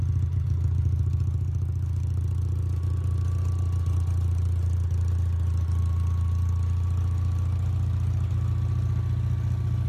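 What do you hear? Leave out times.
Honda TN360 kei truck's 360cc two-cylinder engine idling steadily through its twin chrome exhausts.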